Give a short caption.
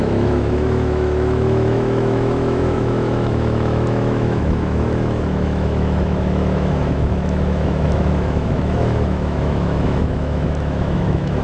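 Honda Rancher ATV engine running while riding, heard from the machine itself. Its pitch holds steady, dips briefly.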